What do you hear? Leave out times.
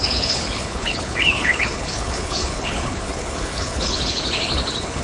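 Small birds chirping in the background.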